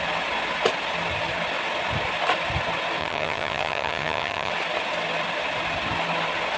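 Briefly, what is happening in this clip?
Steady background hum with a constant low tone, as from a machine running in the room, with a few small clicks of jewellery and plastic boxes being handled.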